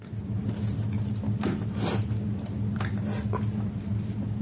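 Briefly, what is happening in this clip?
Close-miked eating of chicken curry and rice: wet chewing with scattered sharp mouth clicks and smacks, and squishing as fingers mix rice and gravy on a steel plate, over a steady low hum.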